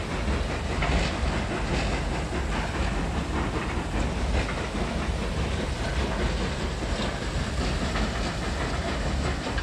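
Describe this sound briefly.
Stone-crushing plant running: a jaw crusher and a double roller crusher breaking mineral stone, with belt conveyors. It makes a steady, dense machine din with a constant rattle and clatter of rock.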